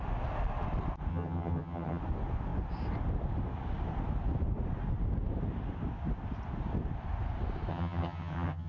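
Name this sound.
wind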